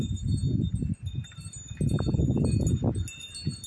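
Wind chimes ringing in a steady breeze, several high tones sounding and overlapping, recorded by a budget phone's microphone. Wind rumbles on the microphone in two gusts.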